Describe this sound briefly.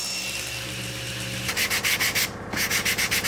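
Table saw running with a steady hum as a board clamped to a crosscut sled is passed over the blade to cut a tenon.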